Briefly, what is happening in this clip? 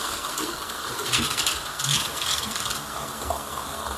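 HO-scale slot cars running laps on plastic track: a steady mechanical whirring from the small motors and pickups.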